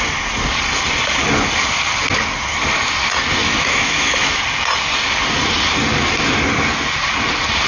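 Chunks of offal and fat sizzling in a wide steel pan over a gas burner while being stirred with a metal spatula. The steady frying hiss is broken by several sharp clacks of the spatula against the pan, the loudest about four and a half seconds in.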